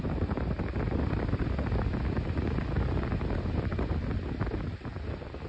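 Wind rushing over the microphone of a moving motorcycle, with the motorcycle's engine and tyre noise beneath it. It eases a little about four and a half seconds in.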